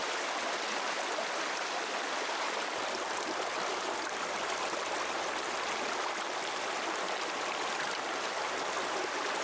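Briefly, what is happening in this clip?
Stream water flowing steadily, a constant rushing of running water.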